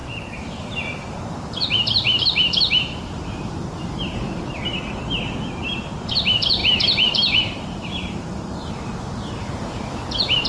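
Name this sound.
bird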